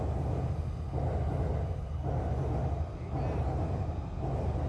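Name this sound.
train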